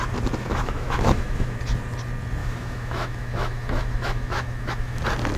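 Bristle paintbrush stroking and flicking oil paint onto a canvas: a series of short, irregular brushing scratches.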